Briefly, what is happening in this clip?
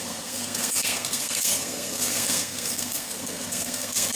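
Origami paper rustling and crinkling as it is folded and pressed by hand, with a few short, sharp crackles spread through.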